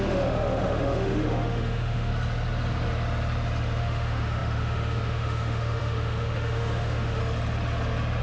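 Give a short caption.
John Deere skid-steer loader's diesel engine running steadily under load as the machine drives.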